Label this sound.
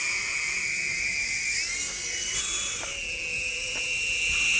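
RC helicopter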